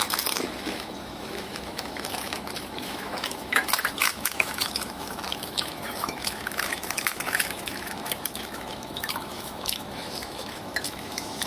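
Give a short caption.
Crisp fuchka (pani puri) shells crunching and crackling as they are bitten and chewed, with wet slurping of the spiced water they are filled with.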